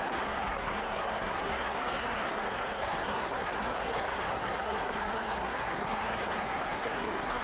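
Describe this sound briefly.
Small waterfall spilling over a rock face and splashing into a rock pool: a steady rush of falling water.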